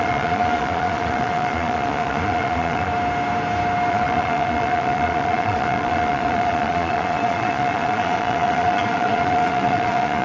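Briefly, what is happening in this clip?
Hyundai Wia KL 7000 LY CNC lathe running.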